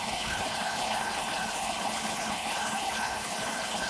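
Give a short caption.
Ignition test rig's electric motor spinning a KH400 pickup rotor at high speed, a steady whir.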